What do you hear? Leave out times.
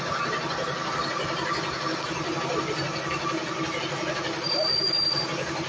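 A steady engine drone runs throughout.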